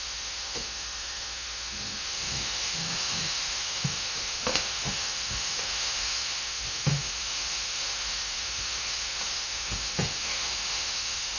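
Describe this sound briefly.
Sliced mushrooms and red onion sizzling in a nonstick frying pan on high heat, cooking off their moisture, while a silicone spatula stirs them, with occasional light clicks and scrapes of the spatula against the pan.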